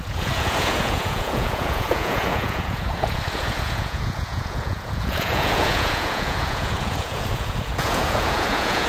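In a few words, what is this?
waves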